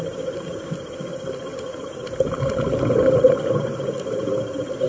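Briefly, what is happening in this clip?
Underwater ambient noise picked up by a camera below the surface.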